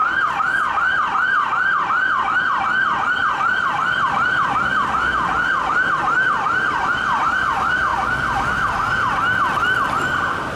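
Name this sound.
siren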